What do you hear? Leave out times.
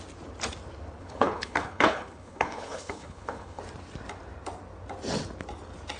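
Irregular clicks and scrapes of wooden chopsticks against bowls and the pan as instant noodles are served and eaten, over a low steady hum.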